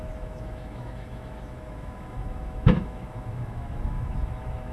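Low, steady rumble of the erupting Cumbre Vieja volcano heard from afar. About three seconds in there is one sharp bang, and there are a few faint high chirps.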